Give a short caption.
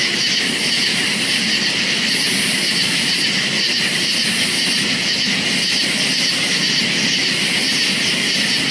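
Crickets chirping in a steady night chorus of rapid, even pulses, with a higher-pitched trill coming and going over it.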